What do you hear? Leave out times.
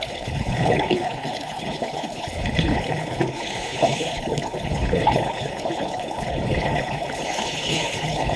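Muffled underwater noise heard through a camera's waterproof housing: a scuba diver's regulator breathing.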